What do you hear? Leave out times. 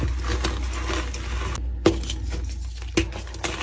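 Dyed gym chalk crushed and crumbled in bare hands: dense, irregular, crisp crunching and crackling as the chalk breaks up and the powder is squeezed.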